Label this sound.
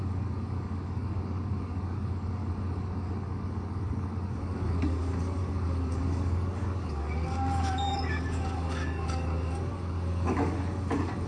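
hydraulic breaker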